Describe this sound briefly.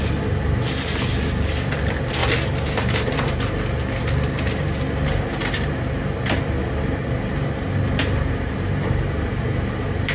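Pork and eggplant boiling in water in a frying pan: a steady low bubbling rumble with scattered small pops and crackles.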